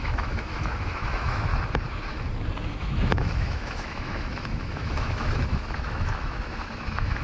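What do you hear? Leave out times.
Wind buffeting the microphone of a mountain bike rider's camera, with the tyres rolling over a dirt trail and short rattles and knocks from the bike over bumps.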